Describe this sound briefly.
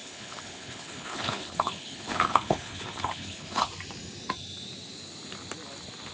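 Small live-steam model locomotive and its carriages on the track.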